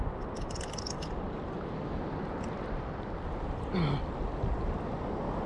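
Steady wash of surf and wind on the microphone around a wader standing waist-deep in choppy water. A few quick clicks come about half a second in, and a brief falling voice-like sound about three and a half seconds in.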